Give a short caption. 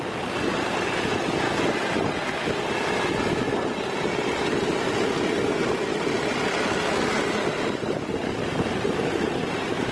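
Off-road buggy running at speed over a dirt track: a steady engine drone under wind and road noise.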